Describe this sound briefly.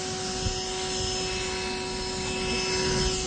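All My Bees bee vacuum running with a steady hum, drawing bees out of a cavity through its corrugated hose.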